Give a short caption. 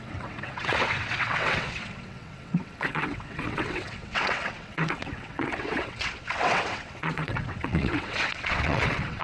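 Irregular splashing and sloshing in shallow muddy water, with sharp slaps and clicks that come and go in clusters.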